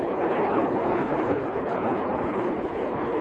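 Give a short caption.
Continuous loud rumbling roar of the 2021 La Palma (Cumbre Vieja) volcanic eruption, as lava fountains out of the vent.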